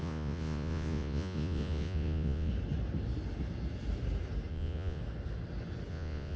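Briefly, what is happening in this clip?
Autorack freight cars rolling past close by.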